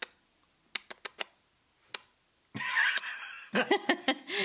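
Light clicks of a small plastic toy figure being handled. Near the end comes a wordless, drawn-out vocal sound that falls in pitch, and it is the loudest thing here.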